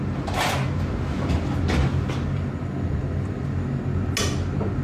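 Kitchen utensil handling at a nonstick frying pan: a few soft scrapes and knocks, then one sharp click of a metal utensil against the pan about four seconds in, over a low steady hum.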